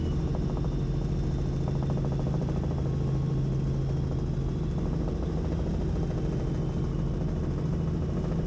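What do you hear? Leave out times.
Helicopter in flight: a loud, steady drone of engine and rotor, with a faint high whine that slowly drifts lower.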